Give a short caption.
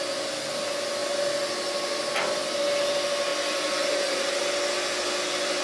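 Paul O. Abbe ribbon blender running empty, its drive giving a steady whir with one constant whine.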